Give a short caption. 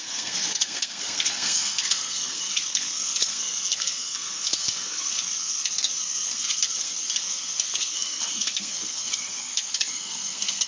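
Old diesel engine running steadily, driving a large band saw, with rapid knocking and a constant high hiss from the running blade. The blade is cutting through a log, throwing sawdust.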